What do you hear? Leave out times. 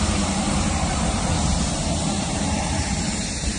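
Steam locomotives hissing loudly as they pull away, with steam blowing from the open cylinder drain cocks.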